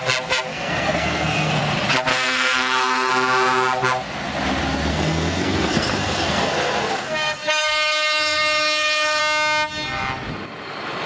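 Truck air horns sounding as lorry tractor units drive off one after another, with diesel engines running underneath. There is a short blast at the start, a wavering two-second blast about two seconds in, a long loud blast about seven and a half seconds in, and another near the end.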